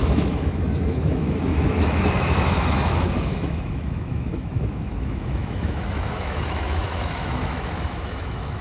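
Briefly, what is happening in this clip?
DB class 641 'Wal' diesel railcar running in close past the platform, its engine a low steady hum under the rail noise.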